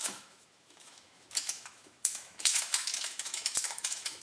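Printed wrapper being peeled off a plastic surprise-egg capsule: a few faint clicks, a short lull, then dense crinkling and crackling from about one and a half seconds in.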